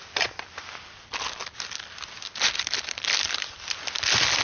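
Rummaging in a backpack, then the plastic wrapper of a Maruchan instant ramen packet crinkling as it is pulled out and handled, loudest near the end. A sharp click about half a second in.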